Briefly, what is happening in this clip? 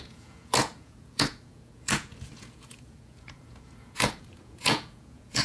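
Soft, clicky slime being poked and pressed by fingers. First a faint squishy rustle.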